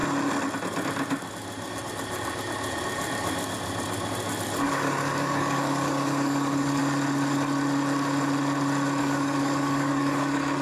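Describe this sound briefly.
Drill-press mill spindle turning at about 1,000 RPM on freshly fitted angular contact bearings, with a carbide end mill cutting aluminum: a steady pitched machine hum with cutting noise.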